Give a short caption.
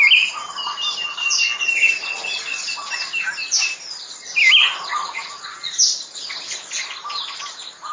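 Wild birds chirping and calling: scattered short high notes of several kinds.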